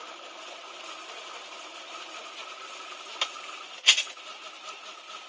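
Printrbot LC 3D printer's stepper motors whirring steadily as it prints. A sharp click comes about three and a half seconds in, and a louder brief clatter just after four seconds.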